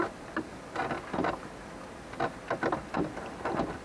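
A dozen or so irregular clicks and light knocks of dashboard trim pieces being handled and worked loose around a 1991 Mazda Miata's gauge cluster.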